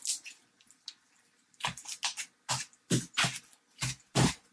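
Green dry diaper slime, a dry foamy texture, being squeezed and pressed by hand against a tabletop: a series of short squishes, one near the start, then, after a pause of about a second and a half, about ten more in quick succession.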